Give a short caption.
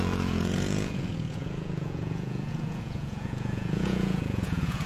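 Motorcycle engine running as the bike rides along, rising and falling in pitch a few times with the throttle.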